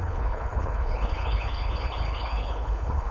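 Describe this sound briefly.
Woodland insects: a steady high-pitched drone.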